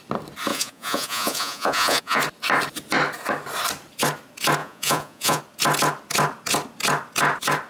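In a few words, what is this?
knife chopping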